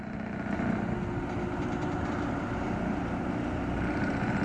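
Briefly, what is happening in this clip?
John Deere 120C excavator's diesel engine running steadily.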